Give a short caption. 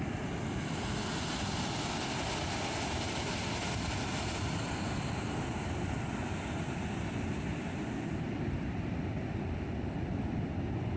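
Ocean surf breaking and foam washing up the sand, with a low rumble of wind on the microphone.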